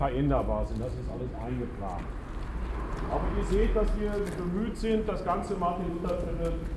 ARTO, Hamm, Germany - Rundgang durchs Lutherviertel (4)
We are joining here a guided tour through the city’s art and artists’ quartiers, the “Martin-Luther Viertel” in Hamm. Chairman Werner Reumke leads members of the area’s support associations (“Förderverein des Martin-Luther-Viertels”) through the neighborhood. Only two weeks to go till the big annual Arts-Festival “La Fete”…
Wir folgen hier einer ausserordentlichen Stadtführung durch das Martin-Luther-Viertel, das Kunst und Künstlerviertel der Stadt. Werner Reumke, Vorsitzender des Fördervereins begeht das Quatier zusammen mit Vereinsmitgliedern. Nur noch zwei Wochen bis zum grossen jährlichen Kunst- und Kulturfest “La Fete”…
recordings are archived at:
18 August 2014, 19:31